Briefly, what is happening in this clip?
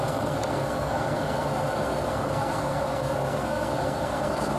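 A vehicle engine idling steadily, with a constant hum that does not rise or fall.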